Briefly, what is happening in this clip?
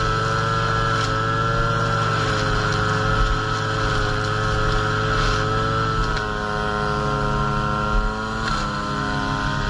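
Gas string trimmer engine running at high speed while the line edges grass along a bed border.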